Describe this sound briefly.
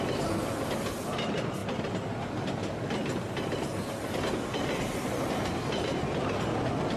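Double-deck electric commuter train running along a station platform, its wheels clacking over the rail joints against a steady loud noise of the train.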